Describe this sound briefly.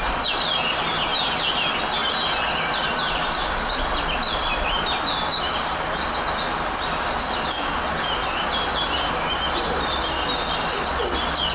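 Outdoor birdsong: many short, high chirps keep going throughout.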